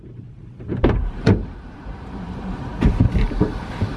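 Someone getting into a parked car's driver's seat: the car door and the seat give a few sharp knocks about a second in, and a cluster more near three seconds, over a low rumble.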